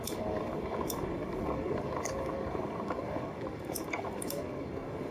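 Riding noise of a RadMini fat-tyre electric bike rolling slowly over packed beach sand: a faint steady rustle with about five sharp clicks and rattles scattered through.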